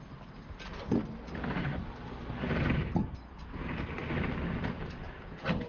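A pickup truck's retractable slatted tonneau cover is pulled shut along the bed rails, rattling in two long stretches. There is a knock about a second in and a clack near the end as it closes.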